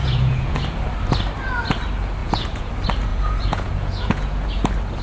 soundwalk Elsenstr. - Lohmühle - old railway track
walking along an (possibly) old railway stretch from Elsenstr. to Lohmühlenufer on a warm summer sunday evening, 10m above the normal city level. (binaural recording, use headphones)
Berlin, Germany, June 2010